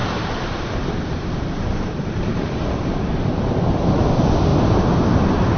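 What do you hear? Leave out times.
Ocean surf breaking on a sandy beach.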